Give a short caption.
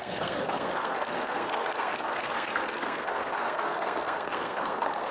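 Audience applauding.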